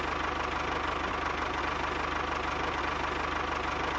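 Tractor engine running steadily at idle, with an even low pulsing beat.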